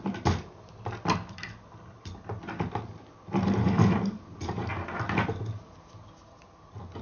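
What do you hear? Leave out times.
Plastic K'nex model pieces clicking and rattling as the built mammoth is handled and turned on a wooden table.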